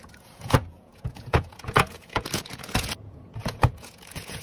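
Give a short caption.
Items being set into clear plastic fridge organizer bins: a long run of sharp clicks, taps and knocks of bottles, cartons and packets against plastic.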